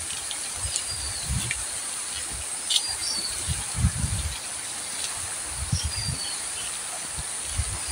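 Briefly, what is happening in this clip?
Outdoor ambience: wind buffets the phone's microphone in irregular low gusts.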